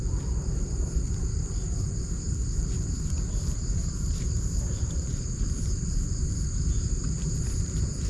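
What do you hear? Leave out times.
A grey kitten mewing a few times.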